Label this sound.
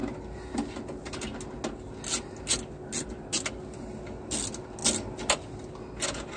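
metal handling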